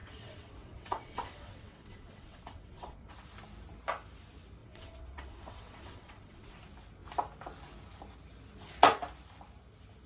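Bowl and utensil knocks and clinks while a potato-and-vegetable mixture is mixed by hand: about five short, scattered sounds, the loudest about nine seconds in.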